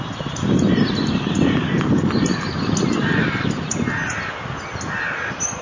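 Birds calling: three short, evenly spaced calls from a larger bird in the second half, over faint high chirps of small birds. A low rumble runs underneath.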